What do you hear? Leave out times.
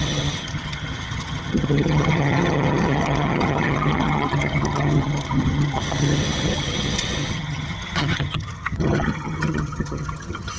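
Scuba regulator breathing underwater: a short hiss on each inhalation.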